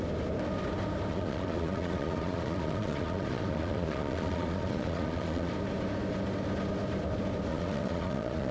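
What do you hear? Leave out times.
New Holland 38 flail chopper running under load, pulled by a John Deere 7810 tractor's six-cylinder diesel, blowing chopped corn stalks into the chopper box.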